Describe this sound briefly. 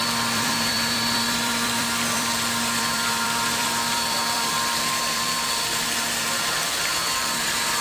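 5-axis CNC milling machine running steadily, its spindle and cutter whining with several steady tones.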